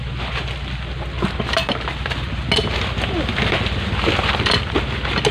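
Adjustable wrench clinking against a metal pipe fitting on a jet pump as the fitting is turned, four sharp clinks about a second apart.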